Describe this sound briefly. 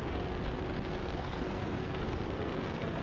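Motorcycle engine running steadily at highway cruising speed, under heavy wind and road noise on the microphone.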